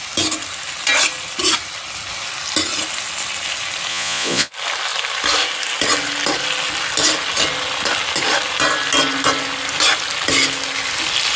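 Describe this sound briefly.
Potatoes frying in a sauce of soy sauce and ketchup in a dark metal wok: a steady sizzle, with a slotted steel spoon scraping and clacking against the pan in irregular knocks as the potatoes are stirred and tossed.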